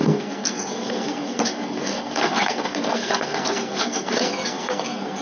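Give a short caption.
Handling noises of a smartphone unboxing on a wooden table: scattered knocks and clicks as the phone, its cardboard box and a plastic case are picked up and set down.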